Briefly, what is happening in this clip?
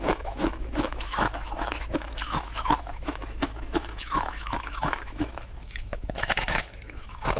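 A thin shell of balloon-frozen ice being bitten and chewed: a dense run of crisp crunching and cracking as the thin ice breaks between the teeth, with no let-up.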